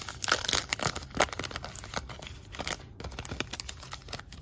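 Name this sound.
card pack wrapper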